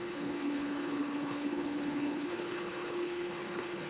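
XcelVap nitrogen blow-down evaporator starting its run: a steady rushing hiss of gas flow and venting comes on a fraction of a second in, with a low steady hum for about the first two seconds.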